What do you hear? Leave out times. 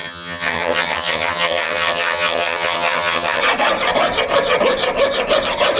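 Stone rasp filing the edges of a small wet gray lithographic limestone, rapid scraping back-and-forth strokes that take the sharp edges and corners down.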